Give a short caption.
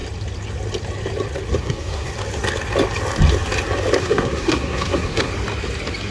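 G-scale garden-railway model steam loco and its wagons running along the track: a steady hiss that grows louder as the train approaches, with many sharp clicks as it passes close by.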